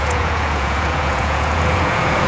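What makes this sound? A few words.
traffic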